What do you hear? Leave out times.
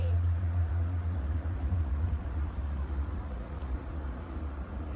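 Steady low road-and-engine rumble heard inside a moving car's cabin.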